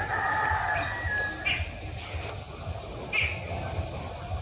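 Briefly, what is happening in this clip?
Rooster crowing faintly.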